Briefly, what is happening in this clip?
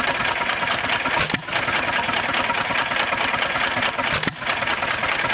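John Deere 1 1/2 hp Model E single-cylinder hit-and-miss engine running under its governor.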